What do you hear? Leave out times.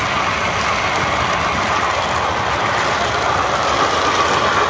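Model railway trains running on the layout's track: a steady rumble of wheels and motors.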